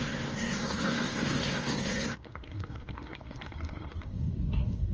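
Kitchen tap running onto hands rinsing a Russula mushroom cap over a steel sink, a loud steady rush of water that cuts off suddenly about two seconds in. After it, a much quieter bubbling from a pot of mushroom soup on the boil.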